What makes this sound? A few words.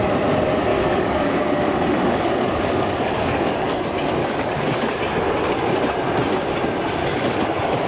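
passenger train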